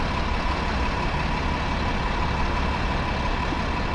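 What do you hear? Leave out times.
Outdoor traffic noise: vehicles and trucks passing with a heavy low rumble, under wind buffeting the microphone, and a faint steady hum.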